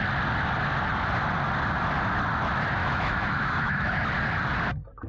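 CavitCleaner cavitation hull-cleaning lance running underwater, heard from the water: a steady loud rushing noise with a rumble beneath as its cavitation jet strips marine growth off the hull. Near the end the jet cuts out briefly.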